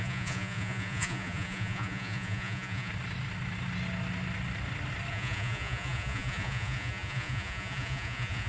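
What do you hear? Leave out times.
Heavy diesel engine running steadily.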